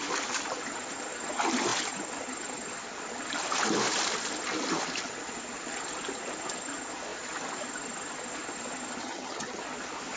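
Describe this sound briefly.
Water splashing and sloshing in irregular bursts over a steady trickle of running water.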